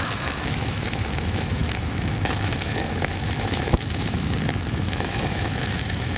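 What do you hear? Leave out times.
Chicken skewers sizzling over a charcoal shichirin grill, a steady hiss with scattered small crackles and pops as fat drips onto the coals.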